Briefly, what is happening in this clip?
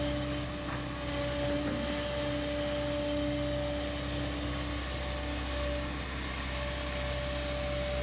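JCB JS 235 long-reach tracked excavator's diesel engine and hydraulics running steadily under work.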